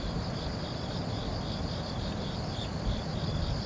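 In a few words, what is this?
insects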